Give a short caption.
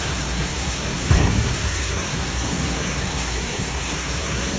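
Steady rushing background noise with no distinct source.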